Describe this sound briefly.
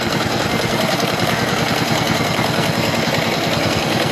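Devson 25-ton H-frame high-speed power press running continuously while stamping terminal lugs from strip: a rapid, steady clatter of press strokes over the steady hum of the machine's drive.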